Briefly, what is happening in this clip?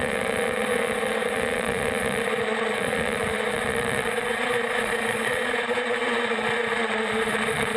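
Quadcopter's electric motors and propellers whining steadily in flight, recorded from a camera mounted on the craft itself. The pitch wavers a little as the throttle changes.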